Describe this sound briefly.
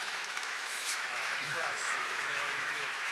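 Audience applauding, a steady dense clapping that starts at once and keeps on evenly.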